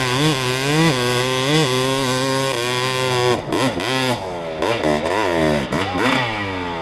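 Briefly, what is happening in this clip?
Hillclimb dirt bike engine revving hard up a steep slope, its pitch rising and falling with the throttle.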